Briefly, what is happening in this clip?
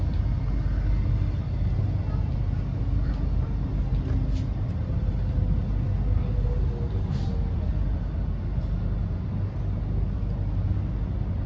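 Cabin noise inside an X'Trapolis electric suburban train: a steady low rumble of wheels and running gear, with a few faint falling tones as the train slows into a station and comes to a stop.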